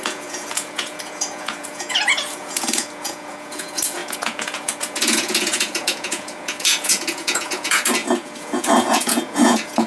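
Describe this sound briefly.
Chain and metal clinking and clanking as a heavy steel trunnion stand is rigged to an engine hoist and lifted.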